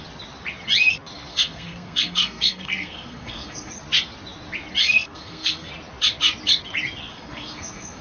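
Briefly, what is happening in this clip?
Birds giving short, sharp calls over and over, often two or three in quick succession, above a steady low background rumble.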